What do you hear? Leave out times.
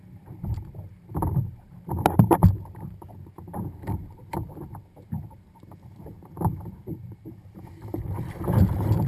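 A kayak on choppy water: water slapping and sloshing against the hull, with many irregular knocks from the boat and its fittings.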